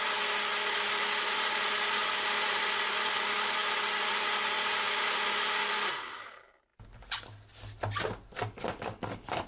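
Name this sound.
blender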